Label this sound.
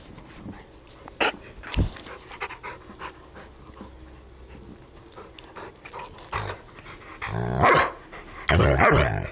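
dog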